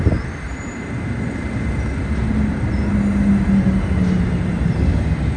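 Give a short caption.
New York City subway train in a rail yard.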